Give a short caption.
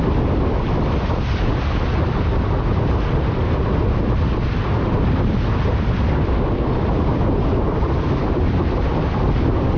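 Steady, loud wind buffeting on an action camera's microphone over the rush and splash of water from a windsurf board planing fast, close to the water.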